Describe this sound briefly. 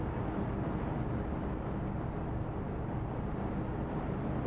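Car ferry's engines running steadily as the ship heads out of harbour: a constant low hum under an even rush of noise, with no change in level.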